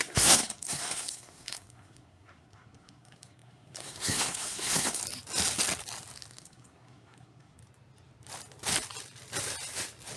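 Plastic record sleeves crinkling and rustling as a vinyl LP is slid out and handled, in three bouts with quieter pauses between.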